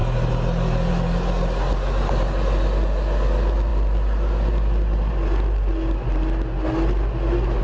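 Old fire engine's Waukesha engine running steadily, heard from inside the cab as a low, even drone. A faint steady whine joins it about halfway through.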